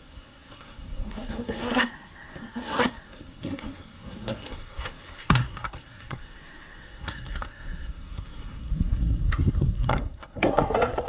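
Plywood and wooden drawer parts being handled and set down: scattered knocks and scrapes of wood on wood, the sharpest knock about five and a half seconds in. Near the end comes a longer stretch of rubbing and scraping.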